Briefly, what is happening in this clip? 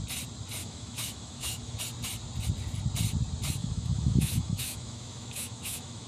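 An aerosol can of chrome spray paint hissing in short, rapid pulses as paint is misted onto a brake caliper.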